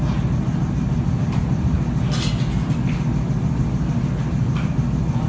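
Steady low rumble of room background noise, with a few faint clicks and a brief rustle about two seconds in.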